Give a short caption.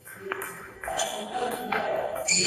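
Table tennis ball played back and forth in a rally: sharp, irregular clicks of the celluloid ball striking the bats and bouncing on the table.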